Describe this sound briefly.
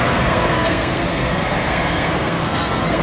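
Freight train wagons rolling along the track: a steady rumble and clatter of wheels on rails that fades as the train draws away.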